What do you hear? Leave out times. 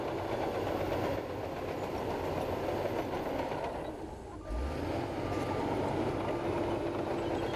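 Shantui crawler bulldozer working: its diesel engine runs steadily under load and its steel tracks roll as it pushes soil and stone.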